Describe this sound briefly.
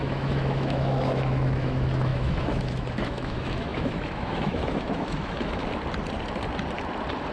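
Continuous wind noise on the microphone, with ride noise, while riding an e-bike along the trail.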